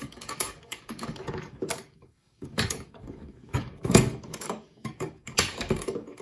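Hands handling a Dual 701 turntable's metal chassis in its plinth: an irregular run of clicks, knocks and light rattles, the loudest about three and a half seconds in, stopping about a second before the end.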